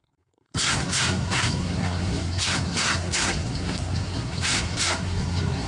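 Wet, soapy laundry being scrubbed by hand with a plastic scrub brush in an aluminium basin: short rasping brush strokes in quick groups of about three, over a low steady hum. The sound starts about half a second in, after silence.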